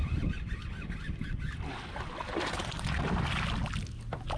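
Water lapping against a kayak hull, with wind on the microphone, and a louder splashing rush about three seconds in.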